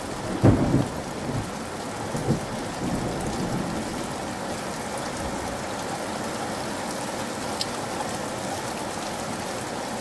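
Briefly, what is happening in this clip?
Rain falling steadily through a thunderstorm.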